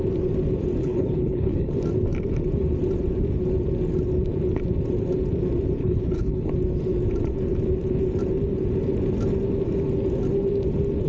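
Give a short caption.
Bicycle riding along a paved path: a steady rumble of wind on the camera and tyres on the pavement.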